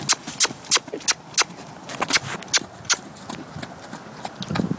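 A person clucking with the tongue in quick runs of sharp clicks, about three a second, with a pause in the middle. This is the clucking used to drive a horse on around a pen.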